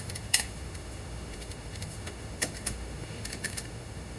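Scattered sharp clicks and taps of a wooden paint stirring stick being worked with a hand tool, about half a dozen in all.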